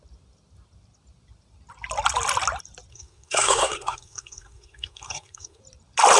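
River water splashing around a person floating face-down: two short splashes about one and a half and three seconds in, then a sudden loud rush of splashing water near the end as he rises up out of the water.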